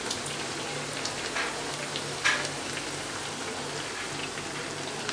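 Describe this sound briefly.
A rice-flour rotti with drumstick leaves deep-frying in a kadai of hot oil.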